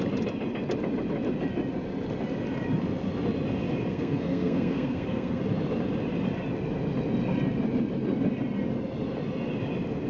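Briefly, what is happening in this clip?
CSX double-stack intermodal train rolling past a grade crossing, its container cars making a steady noise of steel wheels on rail with a few clicks, heard from inside a car.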